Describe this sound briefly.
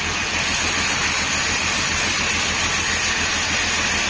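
Band sawmill running steadily, its blade sawing lengthwise through a teak log. A constant low motor hum under the hiss of the cut, with a faint high whine from the blade.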